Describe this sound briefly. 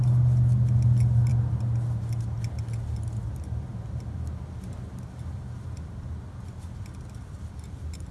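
Thin metal double-pointed knitting needles clicking and tapping lightly against each other as stitches are knitted and purled, in small irregular ticks.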